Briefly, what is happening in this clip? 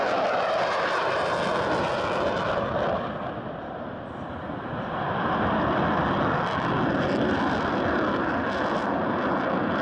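F-16 fighter's jet engine running at high power through display manoeuvres, a loud steady noise with sweeping shifts in tone as the jet passes.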